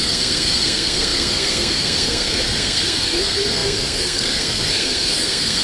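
Steady wind noise on the microphone mixed with the hiss of ocean surf, with a faint short call about halfway through.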